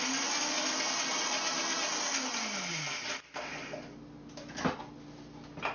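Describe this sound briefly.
Countertop blender shredding raw carrot pieces.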